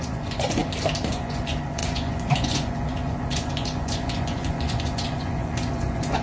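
Tempering of mustard seeds, urad dal and chana dal frying in hot coconut oil in a stainless steel kadai: a steady sizzle with frequent sharp, irregular crackles.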